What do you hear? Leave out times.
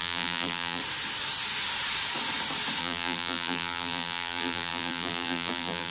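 Onions and ginger-garlic paste sizzling in hot oil in a pressure cooker, stirred and scraped steadily with a wooden spoon.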